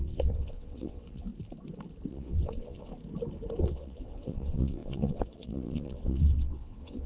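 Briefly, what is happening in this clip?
Muffled underwater sloshing and bubbling heard through an action camera as a snorkeler swims.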